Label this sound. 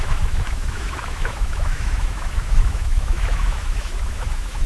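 lake waves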